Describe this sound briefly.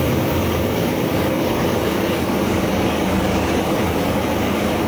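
Foam recycling pelletizing extruder line running: a loud, steady industrial machine drone with a low hum and a faint steady whine.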